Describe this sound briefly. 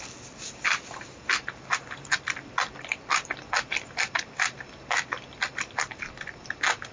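Close-miked chewing of enoki mushrooms in spicy sauce: wet, crisp mouth clicks coming thick and irregular.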